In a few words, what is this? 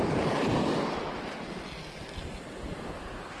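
waves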